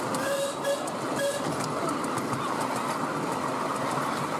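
Miniature steam train, a ridable model of the Southern Railway Merchant Navy-class 4-6-2, running along its track with a steady rumble of the riding cars and regular clicks from the wheels. A few short high squeaks come between about half a second and one and a half seconds in.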